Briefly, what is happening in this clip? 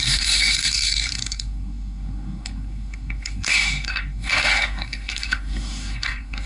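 Small diecast toy cars clicking and clinking against each other and a hard surface as they are handled, with scattered sharp clicks and a few longer stretches of rattling.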